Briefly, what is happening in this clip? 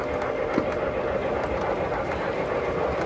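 O-scale model train running past: an MTH Premier PS2 PRR Q-2 4-4-6-4 steam locomotive with its onboard steam sound, pulling freight cars that rumble steadily over the three-rail track.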